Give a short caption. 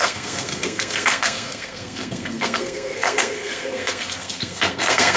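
Water running from a hose into the cell openings of an old lead-acid battery to wash out the cells, with many light clatters and knocks against the plastic case.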